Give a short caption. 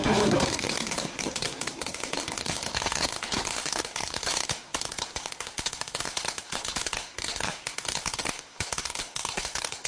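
Premier Salute 'Gorshochek, vari!' (04203) ground fountain firework burning.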